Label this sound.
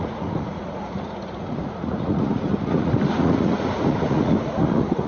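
wind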